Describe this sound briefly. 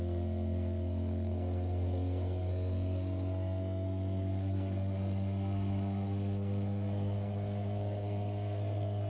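Citroën 2CV race car's air-cooled flat-twin engine running hard at steady high revs, heard from inside the car.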